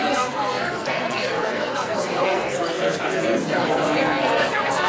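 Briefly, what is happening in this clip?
Many people talking at once in small-group conversations, a steady hubbub of overlapping voices in a large room with no single voice standing out.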